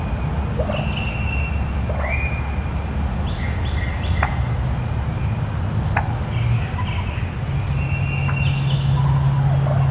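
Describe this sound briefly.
Wild turkeys calling, over many short high bird notes and a few sharp clicks.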